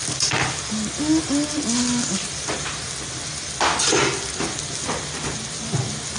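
Egg sauce (scrambled eggs with onion, tomato and pepper) sizzling steadily as it fries in a skillet. Two sharp clatters, one about half a second in and one about three and a half seconds in, are the loudest sounds.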